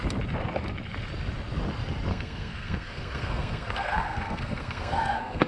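Mountain bike riding down a dirt trail: wind buffeting the microphone over the rumble and rattle of the tyres and bike on rough ground, with a few sharp clicks near the start and two brief higher-pitched sounds about four and five seconds in.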